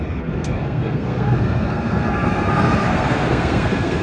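Steady, loud rush of wind buffeting the phone's microphone high up in an open-mesh Ferris wheel gondola, heaviest in the low rumble, with a faint thin whistle rising and falling around the middle.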